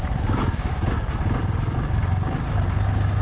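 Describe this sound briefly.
Motorcycle engine running steadily while riding.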